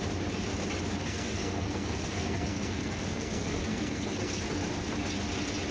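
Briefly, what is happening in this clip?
Cab of a moving Hitachi PHA-20 diesel-electric locomotive: the diesel engine runs steadily under the clickety-clack of the wheels on the track.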